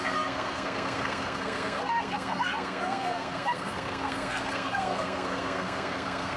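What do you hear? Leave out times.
A vehicle engine idling with a steady low hum, under many people talking at once.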